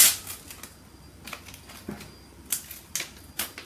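A paper sticker packet torn open, followed by a few short, sharp crackles as the stickers inside are pulled out and handled.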